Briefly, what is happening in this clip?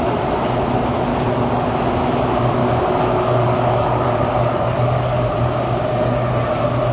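Kawasaki-Sifang CT251 metro train running at speed through a tunnel, heard from inside the car: a steady, loud rumble with an even low drone. The video's title blames the heavy rumble on flat spots on the wheels.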